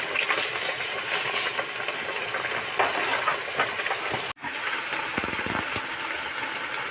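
Spinach pakoras deep-frying in plenty of hot oil: a steady sizzling and bubbling, with a few sharp pops, the loudest about halfway through.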